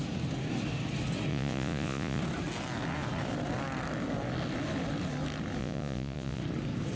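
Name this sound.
motocross bikes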